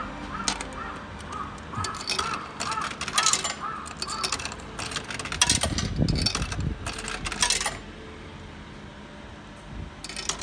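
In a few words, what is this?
coins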